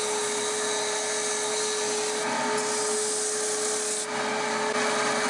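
Record Power BDS150 belt and disc sander running, with a wooden wedge pressed against the moving abrasive belt to grind its angle steeper. A steady motor hum under the rasp of wood on the sanding belt, which changes in tone a couple of times as the piece is worked.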